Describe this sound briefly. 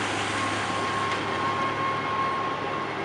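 Airliner jet engines whining at taxi power.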